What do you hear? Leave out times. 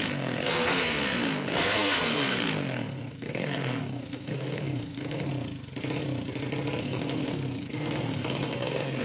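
Yamaha Jupiter Z underbone drag bike, its single-cylinder four-stroke engine bored up to 200cc, running loud through an aftermarket racing exhaust.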